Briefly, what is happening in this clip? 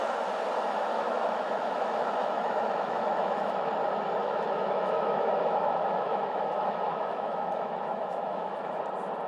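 GWR Castle class four-cylinder 4-6-0 steam locomotive 5043 Earl of Mount Edgcumbe running through a station at speed.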